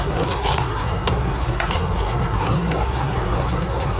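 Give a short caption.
Sun conures resting in a plastic basket: faint scattered clicks and scratches over a steady low hum.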